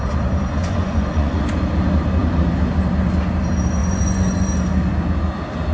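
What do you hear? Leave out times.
Consist of KiwiRail diesel-electric locomotives, led by a DL-class unit, running slowly past with a steady deep engine rumble. Brief high squeals from the wheels come several times.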